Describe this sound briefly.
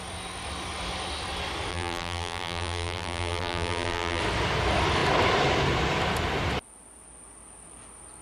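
Boeing 737-900ER jet engines on landing: a steady roar with a low hum that swells to its loudest as the jet rolls out along the runway after touchdown.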